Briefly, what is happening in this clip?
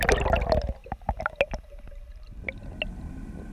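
Water heard through an underwater camera during a freshwater spearfishing dive.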